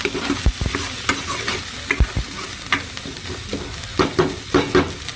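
Spatula stirring sliced onions frying in oil in a nonstick kadai: a steady sizzle with irregular sharp clicks and scrapes of the spatula against the pan, coming more often in the second half.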